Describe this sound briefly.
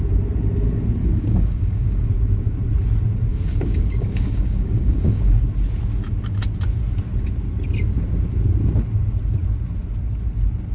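Car interior rumble while driving slowly over a rough, wet, debris-strewn road.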